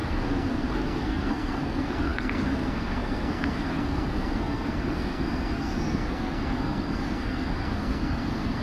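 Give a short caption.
Kawasaki Versys 650 parallel-twin engine running steadily at low speed as the motorcycle rolls slowly along.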